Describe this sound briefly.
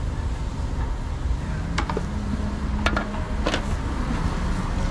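Steady low rumble of road traffic, engines passing and drifting in pitch.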